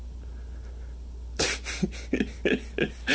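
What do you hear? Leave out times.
Guinea pig nibbling at a fingertip.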